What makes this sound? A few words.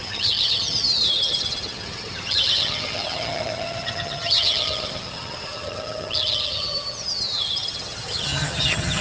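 bird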